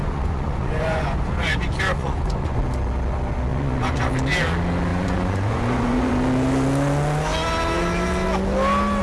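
McLaren 765LT's twin-turbo V8 heard from inside the cabin while driving. The engine note steps up about halfway through, climbs steadily as the car accelerates, then drops sharply near the end as it shifts up. Voices in the car come through over it.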